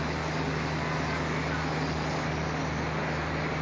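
LGB G-scale model diesel locomotive running, its onboard sound system playing a steady diesel engine drone with a constant low hum and no changes.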